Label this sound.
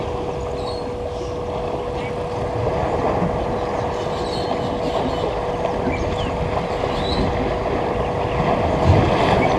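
elephants splashing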